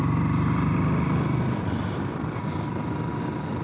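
Royal Enfield Classic 500's single-cylinder engine running while the bike rides along, with wind noise on the microphone. The engine note drops away about halfway through.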